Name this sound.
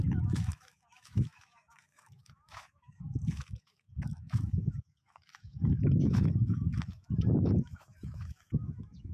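footsteps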